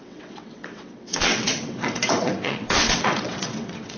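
Two loud knocks about a second and a half apart, with clattering and rustling between and after them, as of something being handled or bumped.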